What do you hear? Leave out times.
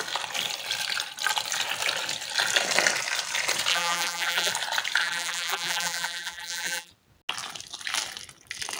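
Boiling water poured in a stream into a metal pot of whole tomatoes.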